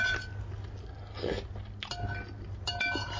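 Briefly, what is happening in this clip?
A metal spoon and chopsticks clinking against a glass bowl, each tap ringing at the same few pitches.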